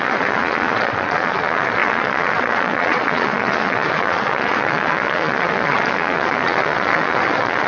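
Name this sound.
audience applause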